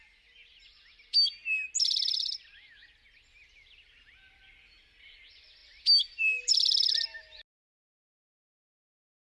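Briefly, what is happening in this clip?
Birdsong.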